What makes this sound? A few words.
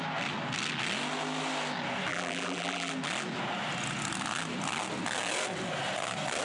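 truck engine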